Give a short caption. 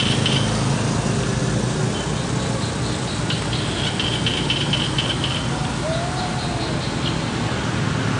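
Outdoor ambience with a steady low rumble of motor traffic.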